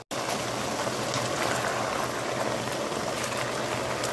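Green beans and onions simmering in a skillet of water and Italian dressing: a steady bubbling sizzle that cuts in a moment after the start, with a light tap near the end.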